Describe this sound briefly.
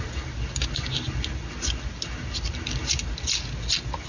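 A spark plug being threaded by hand into a metal thread-repair insert: light, irregular clicks and ticks as the threads turn and catch.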